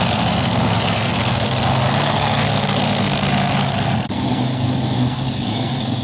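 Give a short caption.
Alcohol-burning, multi-engine super modified pulling tractors. One idles at the line.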